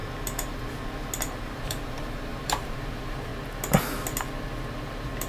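Scattered clicks of a computer mouse and keyboard being worked, about a dozen short sharp ones, some in quick pairs, the loudest about four seconds in.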